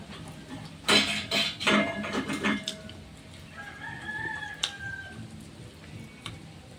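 Rooster crowing: a loud, harsh crow about a second in, then a fainter, arching crow around four seconds in.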